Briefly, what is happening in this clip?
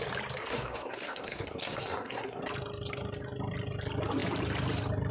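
Seawater trickling and lapping against a small fishing boat, with scattered clicks and rubbing as a fishing handline is hauled in by hand.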